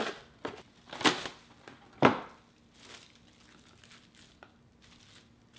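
Plastic cling wrap rustling and crinkling as it is pulled from its box and wrapped by hand, with a few loud crackles in the first half, the sharpest a little over one and a half seconds in, then fainter crinkling.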